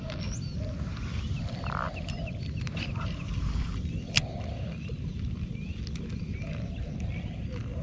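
Steady low wind rumble on the microphone, with scattered small bird chirps over it and a single sharp click about four and a half seconds in.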